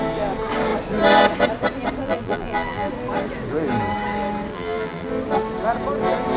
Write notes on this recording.
autumn, still there are a lot of people in the central street